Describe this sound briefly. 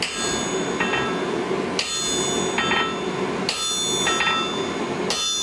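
Sledgehammer blows striking an H13 hot cut top tool held on a red-hot claw-hammer head on the anvil, hot-cutting the split between the claws; each blow rings sharply.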